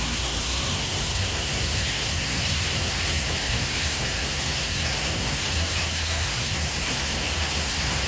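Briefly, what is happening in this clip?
Steady rushing of water from a stone waterfall cascading over rock ledges into a pond.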